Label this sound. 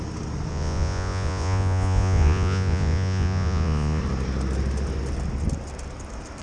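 engine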